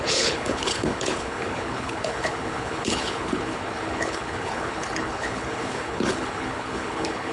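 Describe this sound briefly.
Soft, scattered clicks and taps of cucumber spears and fingers against glass canning jars and a cutting board as the jars are packed, over a faint steady hum.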